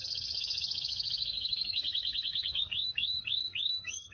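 Male domestic canary singing: a fast, high trill of rapidly repeated notes that slows and drops slightly in pitch, then breaks into slower swooping notes about three a second, with a higher pair of notes near the end.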